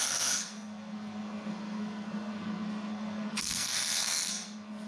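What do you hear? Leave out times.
Electric arc welder crackling as a steel pipe post is welded to a steel wheel rim.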